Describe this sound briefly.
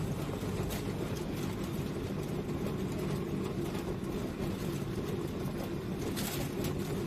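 Auto-rickshaw's small engine running steadily under way, with a low drone from inside the cabin and a few short knocks and rattles along the way.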